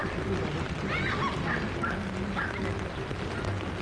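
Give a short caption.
A dog yipping and barking in short, high calls several times.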